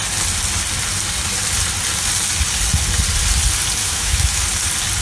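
Bitter gourd (karela) slices sizzling as they shallow-fry in hot coconut oil in a frying pan: a steady hiss with a few faint pops.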